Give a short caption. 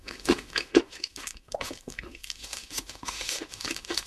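Close-miked chewing of a mouthful of carbonara fire noodles (carbo buldak), with wet clicking mouth sounds in quick succession. It comes in stretches broken by brief pauses.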